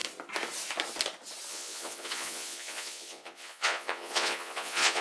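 Wrapping paper rustling and crinkling as it is folded and pressed around a gift box, with a run of louder, sharper crackles near the end.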